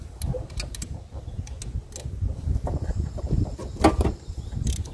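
Scattered sharp clicks and knocks of a hand driver working against a convertible-top hydraulic pump as a plug is unscrewed from its side, with the loudest knocks about four seconds in, over a low rumble.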